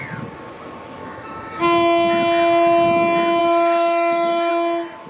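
Horn of a Canadian-built Sri Lanka Railways Class M4 diesel locomotive, sounding one long blast of about three seconds starting a little after one and a half seconds in, over the low running of the approaching engine.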